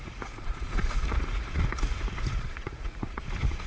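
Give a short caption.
Mountain bike ridden fast down a dirt singletrack: wind rumble on the microphone and tyre noise on dirt, with irregular sharp clicks and rattles as the bike jolts over roots and bumps.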